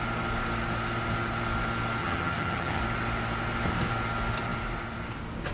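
A steady mechanical hum with a thin high whine, easing off about five seconds in, with a click just after the start and another near the end.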